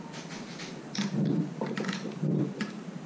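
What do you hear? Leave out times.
Hands handling a Fox Float X2 mountain-bike rear shock on a tabletop: a few knocks and scrapes as it is picked up and turned over.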